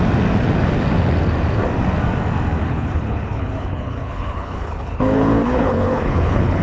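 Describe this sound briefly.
Harley-Davidson Pan America 1250's V-twin engine pulling hard on the road, its pitch climbing several times as it revs up through the gears, over a steady rush of wind.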